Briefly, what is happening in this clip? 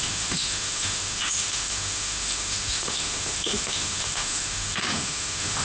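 Chopped onion frying in oil in a nonstick pan.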